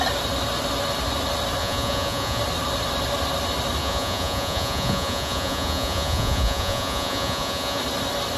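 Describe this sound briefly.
Countertop blender motor running steadily on a seven-minute programmed cycle, blending champurrado hot.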